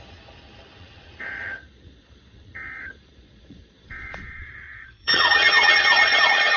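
Three short, faint data bursts of an EAS/SAME alert header for a tornado warning. About five seconds in, several weather radios and alert receivers go off at once: a loud, sudden mix of beeping tones and rising-and-falling alert tones.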